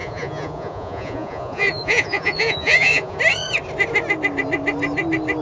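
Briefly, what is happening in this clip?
Greater prairie chickens displaying.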